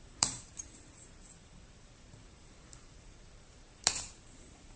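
Plastic pry tool clicking sharply twice, about three and a half seconds apart, with a few faint ticks between, as it works at the snap-on antenna cable connector of a laptop's WWAN card.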